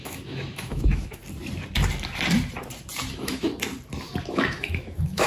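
A man speed-eating chicken biryani by hand: irregular wet chewing and mouth noises, with fingers scooping rice in a steel bowl.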